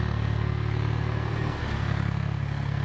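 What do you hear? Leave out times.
Mahindra 3525 tractor's three-cylinder diesel engine running steadily while the tractor works a box blade through dirt.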